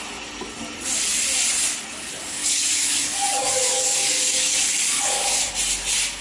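Steady hissing of water spray and machine noise from a wet stone-cutting machine, starting about a second in and growing louder about two and a half seconds in, with faint voices underneath; the sound stops abruptly near the end.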